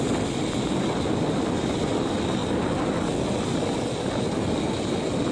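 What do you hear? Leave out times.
Loud, steady rush of wind over the microphone mixed with the drone of a motorbike's engine while riding along a road.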